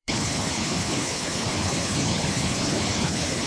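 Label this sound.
floodwater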